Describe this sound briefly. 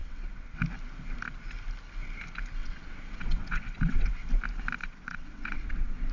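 BMX bike ridden on a tarmac track, heard from a handlebar-mounted GoPro: steady wind rumble on the microphone and tyre noise, with frequent irregular rattles and clicks from the bike.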